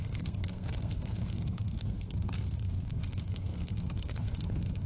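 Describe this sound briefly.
Wood fire crackling in a fireplace: irregular sharp pops and snaps over a steady low rumble from the burning logs.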